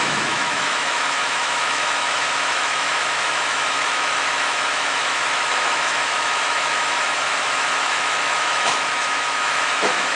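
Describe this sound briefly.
Front-loader garbage truck running steadily, its engine hum carrying a steady high-pitched whine.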